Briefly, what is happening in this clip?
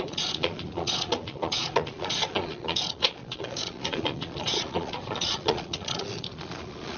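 Ratcheting wrench clicking in quick, irregular runs of strokes as a suspension nut is tightened by hand.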